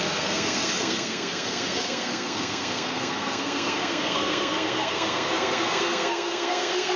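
Keihan Railway seven-car electric train running past along the platform. The cars rumble steadily, and a faint whine rises slowly in pitch over the second half.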